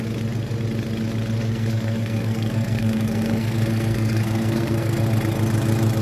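Toro TimeMaster petrol walk-behind mower running at a steady engine speed while cutting grass, getting slightly louder as it comes closer.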